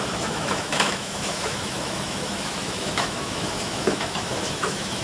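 Automatic inline screw-tightening line for TV assembly running: a steady machine hiss and low hum with a few sharp clacks at irregular intervals.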